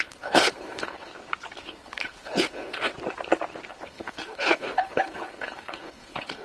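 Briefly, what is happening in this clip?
A person chewing and biting food close to a clip-on microphone, with irregular crisp crunches and clicks, a few louder ones standing out.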